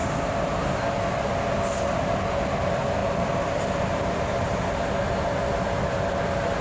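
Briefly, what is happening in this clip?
Steady machinery noise: a continuous low rumble with a constant mid-pitched hum that does not change.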